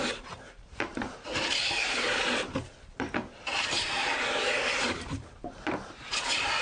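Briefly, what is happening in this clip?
A #7 jointer plane cutting along the edge of a white oak board.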